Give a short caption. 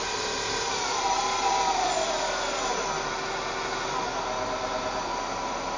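Daewoo Puma 6G CNC lathe's spindle running empty with a steady whine that changes pitch as the spindle speed is dialed.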